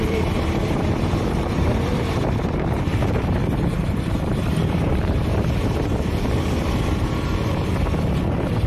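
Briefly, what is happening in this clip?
Motorcycle engine running while riding, with a steady low rumble from the ride and engine tones rising and falling slightly as the speed changes.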